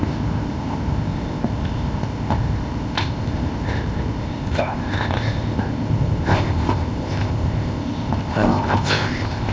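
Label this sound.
footsteps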